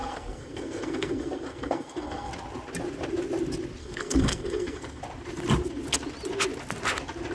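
Domestic pigeons cooing steadily in a loft. A few sharp knocks come in the second half, the loudest about halfway through.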